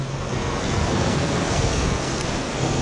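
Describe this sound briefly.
Steady rush of wind and surf, with wind buffeting the microphone, and a faint low hum underneath.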